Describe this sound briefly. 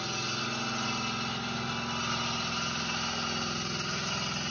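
Wood lathe spinning a cherry bowl while a hand-held turning tool cuts the wood.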